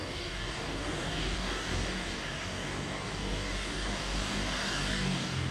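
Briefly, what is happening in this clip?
Vehicle noise.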